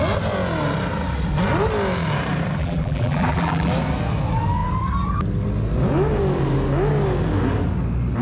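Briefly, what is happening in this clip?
Off-road race cars and buggies driving past slowly one after another, engines idling low and revved again and again, so that the pitch rises and falls in quick sweeps.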